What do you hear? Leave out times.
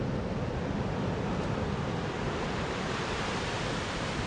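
Ocean surf washing up a sandy beach.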